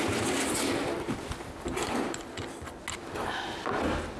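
Large hard-plastic Otter ice-fishing sled being stood on end and tipped over onto a concrete floor. A scraping shuffle of plastic comes first, then scattered clicks and knocks, with a louder clunk about three and a half seconds in and another near the end.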